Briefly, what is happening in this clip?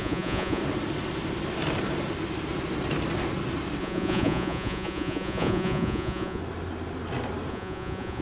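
Steady engine and tyre noise heard from inside a car driving on a wet road in rain, with a low hum that comes and goes.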